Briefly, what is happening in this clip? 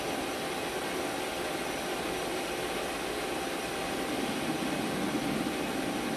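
Hafco AL-356V metal lathe starting up.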